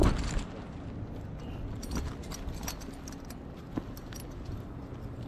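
Light metallic jingling and clicking, like keys or tags, over steady outdoor background noise, with a louder low rush lasting about half a second near the start.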